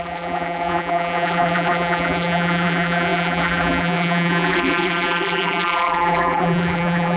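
Minibus engine passing close while accelerating. Its pitch climbs, drops sharply about two-thirds of the way through at a gear change, then climbs again.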